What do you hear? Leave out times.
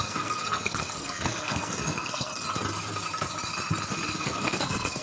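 Electric pan mixer for brick mortar running, its heavy roller and scraper arms crushing glass beer bottles in the steel pan: a steady motor whine under constant clinking and crunching of broken glass.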